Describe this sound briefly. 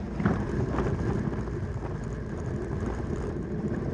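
A track bicycle ridden at race speed, its tyres and fixed-gear chain drive making a steady rolling whir.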